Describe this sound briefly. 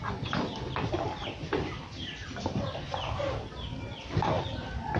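Chickens clucking repeatedly in short falling calls.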